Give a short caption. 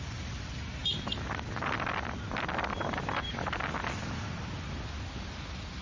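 Motorcycle taxi running through city traffic, its engine a steady low rumble.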